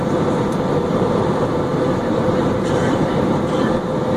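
Jet airliner cabin noise on final approach for landing: a steady rush of engines and airflow with a steady hum running through it.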